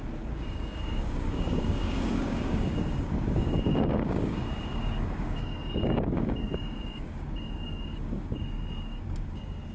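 A car's warning chime beeping steadily about twice a second over the low rumble of the running car, stopping near the end just after a sharp click. Rustling and handling noise come and go underneath.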